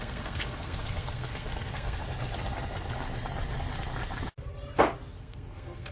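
Seafood in butter and chilli sauce boiling in a pot, a steady bubbling and crackling. It stops abruptly about four and a half seconds in, and a single sharp knock follows.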